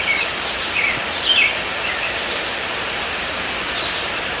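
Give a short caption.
Outdoor nature ambience: small birds chirping in scattered bursts over an insect's steady high-pitched trill.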